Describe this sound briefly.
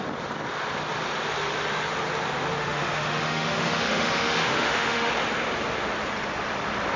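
Road traffic and heavy-haulage lorries' diesel engines running as the oversize load crawls through a junction, a steady rumble and hiss of vehicles.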